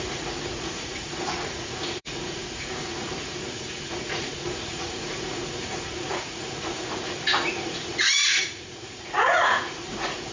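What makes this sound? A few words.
baby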